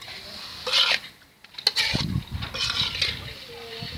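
Metal spatula scraping and tossing bean sprouts in an aluminium wok during stir-frying. There is a short scrape about a second in and more scraping from about two seconds in, over a low rumble.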